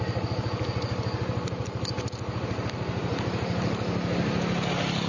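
Yamaha scooter's single-cylinder engine running with a fast, even beat, its sound building from about three seconds in as the scooter gets under way. A few light clicks come about two seconds in.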